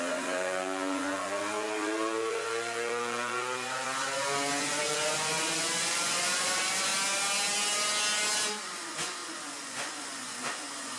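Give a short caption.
Honda NSR250R MC21's two-stroke V-twin running on a dynamometer.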